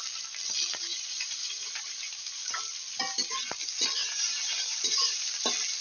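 Sliced onions, garlic paste and a dried red chilli sizzling in hot oil in a metal kadai, with a steady hiss. A metal spatula scrapes and taps against the pan many times as the onions are stirred.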